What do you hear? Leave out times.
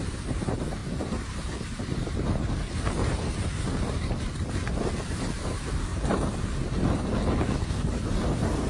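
Wind buffeting the microphone on a fast ski run, with skis hissing and scraping over the snow through repeated turns.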